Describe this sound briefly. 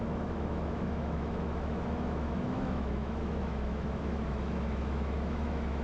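Mitsubishi Challenger four-wheel drive's engine running at a steady pitch as it drives up a dirt trail, over a low rumble of tyres and road noise.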